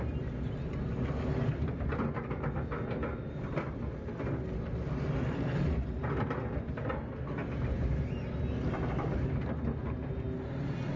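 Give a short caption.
KATO crawler excavator's diesel engine running steadily under load, heard from inside the cab, with the hydraulics working as the bucket drags earth. Scattered faint knocks and scrapes sit over the engine.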